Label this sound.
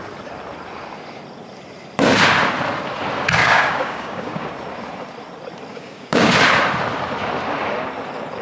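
fireworks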